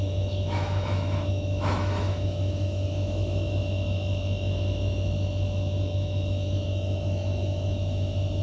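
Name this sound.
hum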